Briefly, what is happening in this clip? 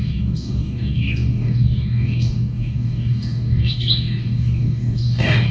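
Wild songbirds chirping and singing, many short falling chirps overlapping one another, over a steady low hum.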